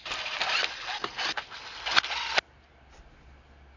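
Hand ratchet clicking rapidly as it tightens the bolts on a motorcycle's aluminium engine side case. The clicking stops suddenly about two-thirds of the way through.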